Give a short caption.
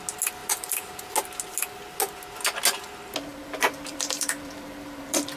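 Irregular sharp clicks and taps of a soldering iron and small tools working on a little circuit board while a slide switch is desoldered from it.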